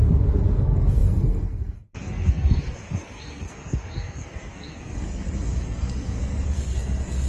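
Suzuki Hustler kei car moving slowly, a steady low rumble heard from inside the cabin. About two seconds in, the sound cuts to quieter open-air ambience with light wind and four short high chirps about half a second apart.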